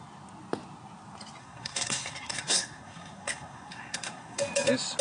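Clinks and knocks of a stainless steel pot being handled while rummaging in it for garlic. Scattered single clicks give way to a bunch of louder, briefly ringing metal clinks near the end.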